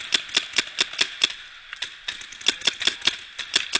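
Paintball markers firing rapid strings of sharp pops, about four or five shots a second, with a short pause near the middle.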